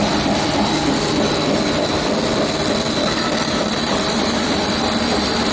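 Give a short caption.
Machinery of a dry pet food production line running, with electric motors and screw conveyors making a steady mechanical din and a steady high whine.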